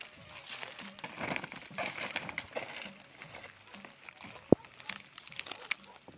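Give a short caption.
Rustling of an armful of freshly pulled weeds and crinkling plastic sacks as they are handled.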